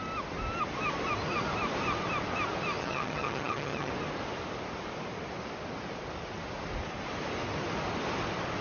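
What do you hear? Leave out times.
Surf washing onto a sandy beach.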